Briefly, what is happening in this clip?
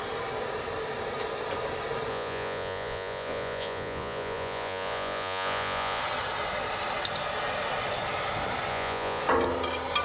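Handheld propane torch hissing steadily as it heats a stuck bolt.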